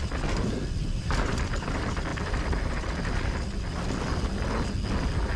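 Mountain bike descending a dry dirt trail: wind noise on the ride camera's microphone over the knobby tyres running on dirt, dropping briefly a few times.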